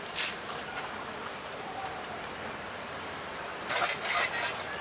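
Steel utensils in a carried basket clinking, with a short clatter of metal dishes about four seconds in. A bird gives short high chirps every second or so.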